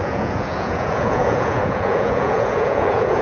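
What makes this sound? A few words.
jet aircraft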